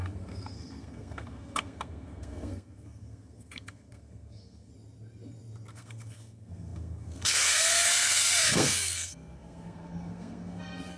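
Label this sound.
electric drill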